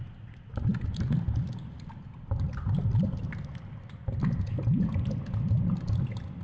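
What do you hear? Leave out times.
Underwater water noise picked up by a GoPro in its housing on a live-bait fishing rig.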